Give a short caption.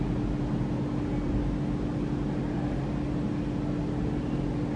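Steady hum of a running household appliance, with one constant low tone over an even rumble.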